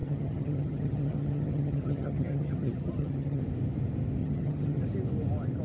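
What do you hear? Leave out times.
Semi truck cruising on the highway, heard from inside the cab: a steady low drone of engine and road noise.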